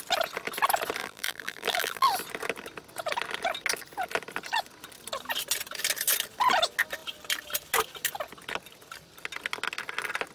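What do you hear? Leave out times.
Hand work on a Honda VFR400R carburetor bank: a screwdriver and metal parts clicking, clinking and scraping, with a few short squeaks.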